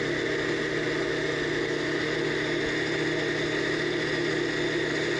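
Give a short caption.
Countertop blender with a glass jar puréeing a liquid cucumber and coconut-milk soup.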